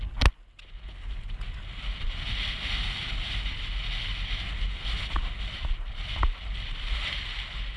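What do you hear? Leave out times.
Wind buffeting the microphone of a camera on a cantering horse, a steady low rumble with scattered knocks of hooves and tack.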